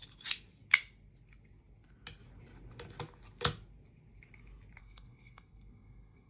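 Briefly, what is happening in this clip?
3D-printed plastic gravity knife fidget toy flicked open and shut by hand: sharp plastic clicks and snaps as the blade slides out and locks, coming singly and in quick pairs with pauses between.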